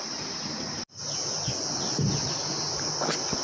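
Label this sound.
insects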